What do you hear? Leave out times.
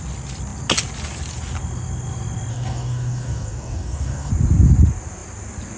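Insects trill steadily at a high pitch throughout.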